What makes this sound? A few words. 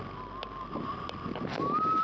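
whistling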